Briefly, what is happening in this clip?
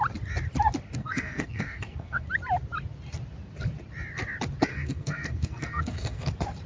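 Iranian teetar partridges giving short, repeated calls in clusters of a few notes, with scattered sharp clicks in between.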